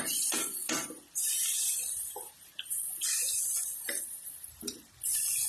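Wooden spatula stirring and scraping pieces of pork around a metal pan, with short knocks against the pan and stretches of sizzling as the pork sautés with the onion, garlic and tomato before any water is added.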